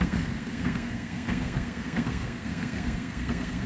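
LifeSpan TR1200 DT3-BT under-desk treadmill running quietly at 1.8 miles per hour, a low steady hum from the motor and belt. Footsteps on the walking belt come through as soft, faint knocks.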